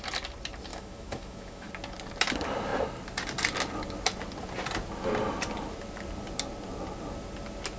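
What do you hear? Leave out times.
Silicone spatula spreading and levelling thick fruit-cake batter in a parchment-lined loaf tin: soft, irregular scrapes and small clicks.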